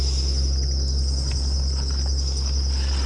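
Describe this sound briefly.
A steady high-pitched chorus of insects trilling, like crickets, over a constant low hum.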